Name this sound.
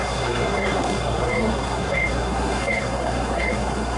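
patient monitor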